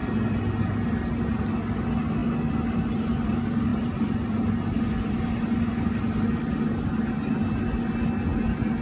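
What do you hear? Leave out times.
A steady, low mechanical hum, unchanging in pitch.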